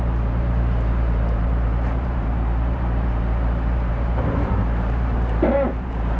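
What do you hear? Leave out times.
A 2006 Dodge Charger's 3.5-litre high-output V6 idling steadily.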